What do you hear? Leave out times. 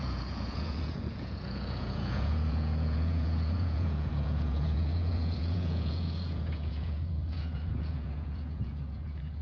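Fire truck's Cummins six-cylinder turbo diesel engine running.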